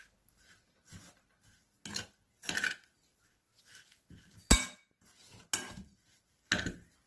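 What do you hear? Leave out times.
Metal cutlery clinking and knocking irregularly against a glass mixing bowl while mashed cauliflower and tuna are stirred together, with about a dozen separate strikes.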